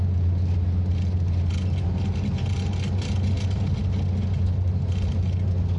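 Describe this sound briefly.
Race car engine running hard at racing speed: a loud, steady drone whose pitch rises and falls from time to time as the throttle comes on and off, with a rushing hiss that swells now and then.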